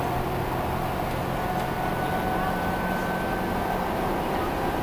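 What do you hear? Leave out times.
New Flyer D60LFR articulated diesel bus heard from inside the passenger cabin while under way: steady engine and road noise.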